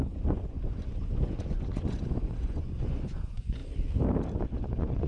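Wind buffeting an action camera's microphone as a downhill mountain bike descends a dirt trail at speed, with tyres rolling over hard-packed dirt and a run of short knocks and rattles from the bike over bumps.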